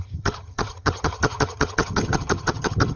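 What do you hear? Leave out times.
DLX Luxe TM40 paintball marker with a mechanical trigger frame, running on compressed air, firing a rapid string of shots.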